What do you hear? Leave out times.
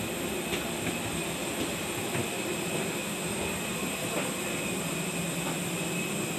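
Steady loud drone of a parked airliner's jet turbine machinery, with a constant high whine over it and a few faint taps.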